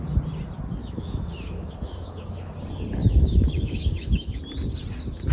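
Many small songbirds chirping and twittering together in quick, high notes, growing busier about one and a half seconds in. Under them a low rumble with a couple of dull thumps.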